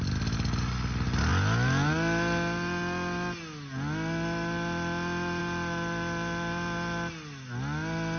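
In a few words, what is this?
brush cutter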